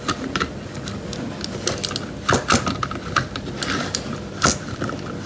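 Light, irregular plastic clicks and clacks from a Lego Space Rocket Ride's brick crank mechanism as its handle is turned, rocking the rocket up and down. A few louder knocks come about two and a half and four and a half seconds in.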